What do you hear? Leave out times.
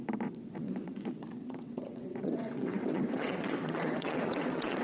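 Congregation applauding. A few scattered claps and knocks come first.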